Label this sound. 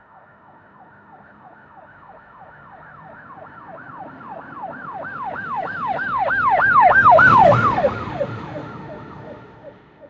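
siren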